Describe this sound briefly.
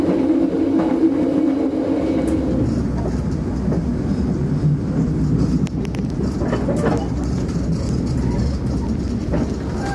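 KA Jayabaya passenger train running at speed, heard from the side of the carriage: a loud, steady rush and rumble of wheels on rail and passing air.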